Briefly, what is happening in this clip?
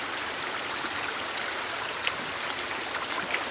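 Steady rush of flowing water, like a nearby stream.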